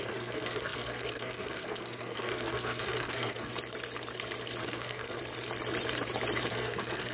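Bell siphon in full discharge, draining an aquaponics grow bed: a steady stream of water pours from the siphon outlet pipe and splashes into the tank below. Beneath it a Venturi aerator bubbles. The siphon is working properly.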